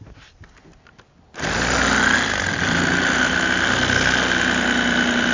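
Electric fillet knife switched on about one and a half seconds in, its motor running with a steady high whine as the blades cut through a northern pike fillet.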